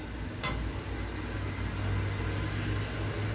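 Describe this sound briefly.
Soup being ladled into a ceramic bowl with a plastic ladle.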